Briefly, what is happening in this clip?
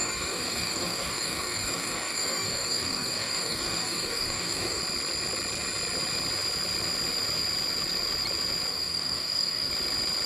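Scale-model Volvo L220E wheel loader's electric motors and gearing running, a steady high-pitched whine made of several tones.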